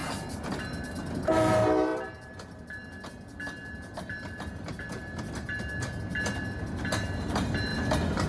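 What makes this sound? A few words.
freight train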